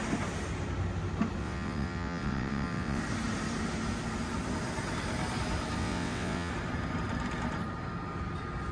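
Mattress tape edge machine's Weitu 300U chain-stitch sewing head running steadily while stitching binding tape along a mattress edge, a continuous mechanical whir with one sharp click about one and a half seconds in.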